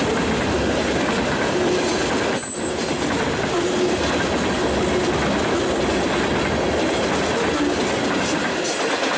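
Covered hopper cars of a grain train rolling past at track speed: a steady rumble and clatter of steel wheels on the rails, with faint intermittent squealing tones from the wheels.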